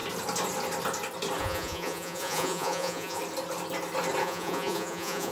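Dudley Tri-Shell high-level cistern refilling after a flush: a steady hiss of water running in through the inlet valve.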